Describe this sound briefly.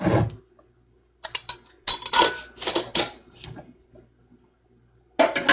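Glass canning jars handled with their metal lids and screw bands.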